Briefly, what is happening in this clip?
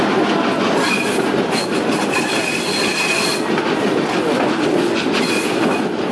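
Vintage passenger carriages of a steam-hauled train running over jointed track on a winding line: a steady rolling rumble with repeated clicks from the rail joints.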